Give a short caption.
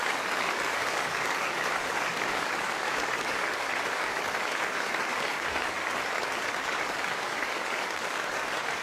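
Audience applauding after an opera singer's number.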